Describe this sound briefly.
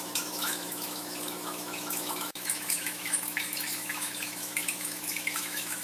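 Aquarium water trickling and dripping in fine, irregular patters, over a steady low hum.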